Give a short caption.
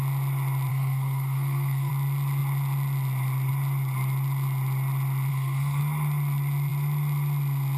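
Sea-Doo personal watercraft engine and jet drive running at a steady high speed, a constant drone.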